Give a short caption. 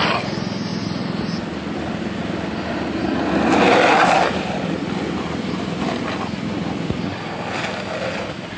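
Longboard wheels rolling over rough asphalt.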